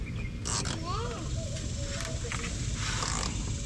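A few light, sharp clicks of plastic push-pin fasteners being worked loose from a car's underbody splash shield by gloved hands.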